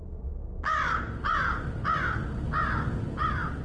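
A crow cawing six times, about two caws a second, starting just under a second in; each caw falls in pitch and the series fades slightly.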